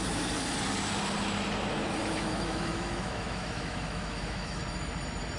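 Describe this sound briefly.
Union Pacific freight locomotives passing close by: an EMD SD70AH leading and a GE C44ACM behind, diesel engines running with a steady low tone.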